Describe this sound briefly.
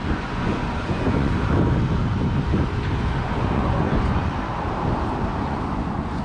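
Street traffic going by, a steady rumble of cars and engines, with wind buffeting the microphone.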